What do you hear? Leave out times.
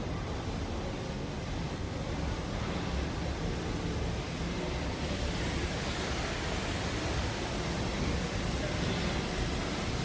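Steam locomotive rolling slowly in with its cylinder cocks open, hissing steam steadily over a low rumble from the train.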